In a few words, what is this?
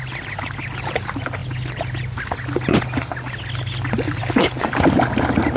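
duck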